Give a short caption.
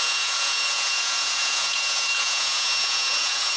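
Cordless drill spinning a chamber brush inside an AR-15 upper receiver, the motor running steadily with a constant high whine.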